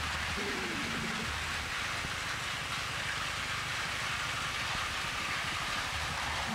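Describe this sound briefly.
Battery-powered TOMY Plarail toy trains running on plastic track: a steady whirr of small motors with the wheels clattering over the track.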